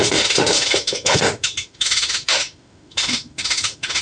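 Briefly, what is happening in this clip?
Two Lego spinning tops clashing: sharp plastic clacks at irregular intervals, some in quick rattling runs.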